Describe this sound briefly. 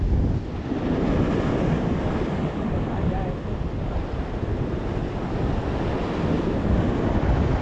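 Surf breaking and washing over the rocks of a jetty, with strong wind buffeting the microphone in a steady low rumble.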